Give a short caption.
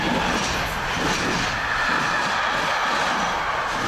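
Container freight train passing close by: wagons loaded with shipping containers rolling past in a loud steady rumble.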